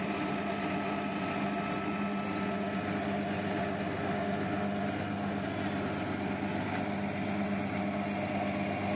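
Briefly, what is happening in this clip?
Tractor diesel engine running at a steady speed while it pulls a mobile clay brick-making machine, with a constant low hum that does not change.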